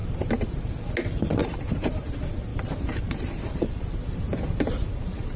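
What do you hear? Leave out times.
Scattered plastic clicks and knocks from a car's dashboard wiring connector being unplugged and the glovebox trim handled.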